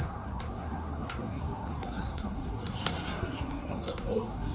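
A few light clicks and scrapes of a metal teaspoon against a small spice jar as chicken spice is spooned out, with faint bird calls in the background near the end.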